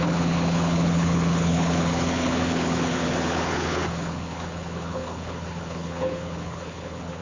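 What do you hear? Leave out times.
Diesel engines of road-paving machinery running steadily, with a low hum.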